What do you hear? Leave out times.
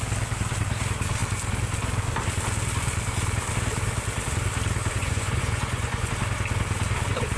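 Yamaha Sniper 150's single-cylinder four-stroke engine idling steadily while a hose nozzle sprays water over the bike, the spray hissing and spattering on the bodywork.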